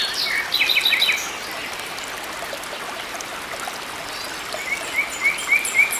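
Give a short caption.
Steady rush of a small waterfall pouring into a rock pool.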